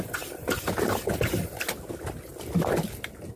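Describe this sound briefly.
Irregular knocks and clatter aboard a small fishing boat.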